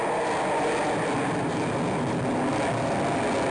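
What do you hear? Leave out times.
Steady, loud jet noise from an Avro Vulcan's four Rolls-Royce Olympus turbojets as the bomber flies away overhead.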